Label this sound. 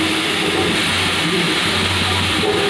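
sizzling milk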